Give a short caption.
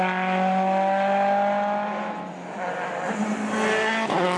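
Rally car engine revving hard through the gears, its pitch climbing again and again and dropping at each gearchange, with a couple of sharp cracks.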